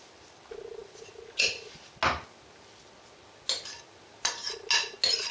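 A metal spoon knocking and scraping against a ceramic mixing bowl as shortbread dough is scraped out into a baking tin: sharp clinks, two about one and a half seconds in and four more in the second half.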